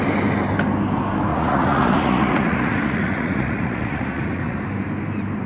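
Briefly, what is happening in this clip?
Outdoor street traffic.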